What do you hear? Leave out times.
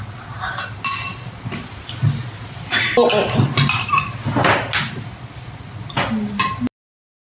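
Spoons clinking against bowls of milk-soaked garri.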